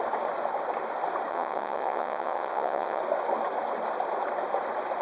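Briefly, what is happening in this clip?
Shallow rocky stream running over stones and small cascades: a steady rush of flowing water.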